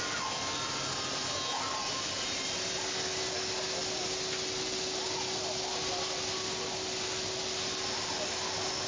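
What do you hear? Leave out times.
Bacci Master-Win 5-axis CNC machining centre cutting solid wood.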